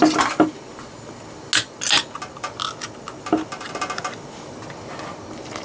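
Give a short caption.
A beer can is opened with a sharp crack and a couple more clicks.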